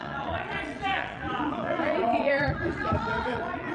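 Indistinct voices of several people talking over one another, with the echo of a large gym hall.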